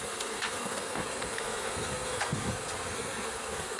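Honey bees buzzing in a steady hum around an open hive, with a couple of faint knocks as the wooden hive cover is set back on.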